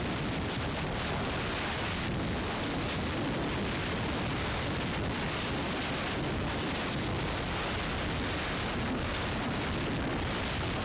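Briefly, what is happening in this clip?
Loud, steady wind noise buffeting the microphone of a camera carried by a skier moving downhill.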